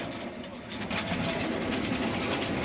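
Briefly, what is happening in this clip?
Steel roller coaster train rolling along its track close by, a rumbling clatter that fades away.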